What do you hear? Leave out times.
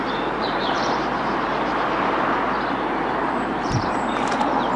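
Train running on the line with birds chirping.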